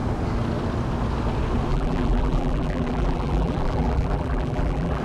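Low, steady rumble of the dry-cargo river ship Volgo-Don 5069 motoring past, with a faint engine hum in the middle.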